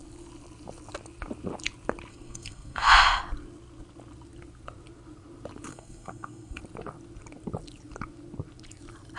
Soda/Pop Drinking Sound
Sound of Drinking a Pop/Soda Can, can also be used for drinking water and sigh sounds.
beverage, can, coca, coke, cola, drink, drinking, fizzy, fresh, juice, liquid, sipping, soda